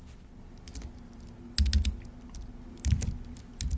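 Computer keyboard being typed on: scattered key clicks, with a couple of low thumps about two and three seconds in.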